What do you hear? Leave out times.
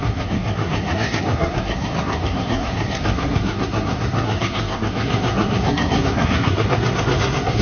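ALCo WDG3A diesel locomotive's 16-cylinder 251 engine chugging hard under load.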